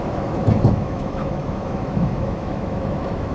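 Interior noise of a Nippori-Toneri Liner automated guideway train car on its elevated guideway: a steady rumble, with one sharp knock about half a second in.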